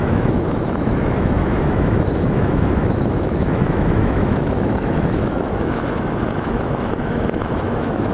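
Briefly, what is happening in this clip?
FPV model aircraft's motor and propeller running, heard from the onboard camera: a steady high whine that wavers slightly in pitch with the throttle, over loud rushing wind and propeller noise.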